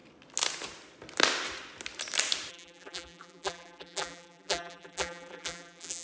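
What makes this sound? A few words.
slime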